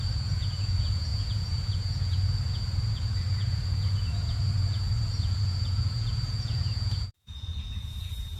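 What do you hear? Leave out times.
Insects singing in a steady, high-pitched drone over a low rumble of wind on the microphone.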